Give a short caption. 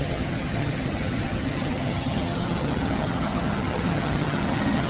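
The River Tees in spate, rushing over rocky falls and rapids: a steady, even rush of water with no breaks.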